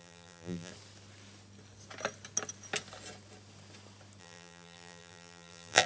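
Glass beaker being handled: a dull knock about half a second in, a few light clinks a little later, and one sharp click near the end, over a steady low hum.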